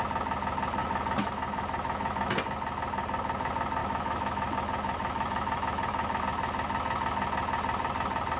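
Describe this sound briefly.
Backhoe engine idling steadily, with a few sharp knocks of log rounds landing in its steel loader bucket.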